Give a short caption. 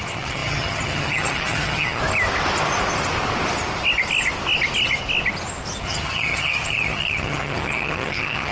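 Small waves washing onto a sandy beach, a steady surf noise that swells and fades, with birds chirping in quick runs of short high notes several times.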